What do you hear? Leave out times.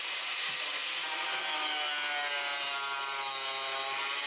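Handheld cut-off wheel cutting through a car's sheet-metal front fender: a high whine whose pitch sags and recovers as the disc bites into the metal.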